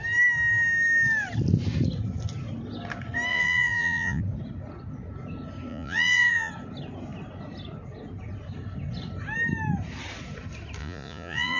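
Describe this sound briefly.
A calico cat meowing repeatedly.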